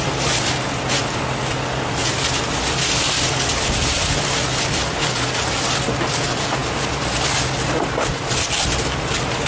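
Thin plastic bags rustling and crinkling in bursts as handfuls of thawed squid rings are packed into them, over a steady low hum.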